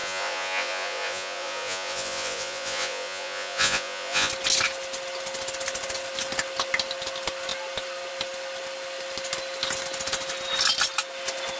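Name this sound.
hand tools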